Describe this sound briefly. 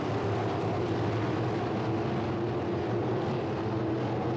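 A field of crate sprint cars racing, their V8 engines running together in a steady, continuous din whose pitch wavers up and down as the cars lift and get back on the throttle around the oval.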